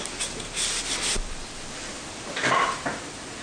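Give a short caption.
A paintbrush scrubbing a finish onto a small oak block in quick, repeated strokes, with the bristles also working in a glass jar of finish.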